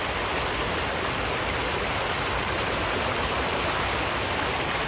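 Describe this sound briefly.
Steady rush of a shallow river flowing over rock ledges.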